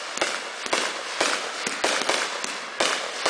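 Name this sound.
fireworks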